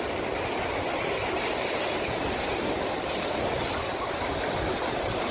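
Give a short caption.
Steady sea ambience: an even hiss of waves and moving water.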